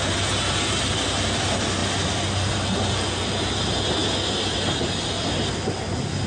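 British Railways Standard 4 steam locomotive moving slowly past close by: a steady hiss of steam from its open cylinder drain cocks over the rumble of its wheels, the hiss fading about five and a half seconds in.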